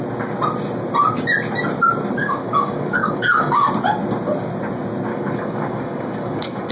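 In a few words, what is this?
puppy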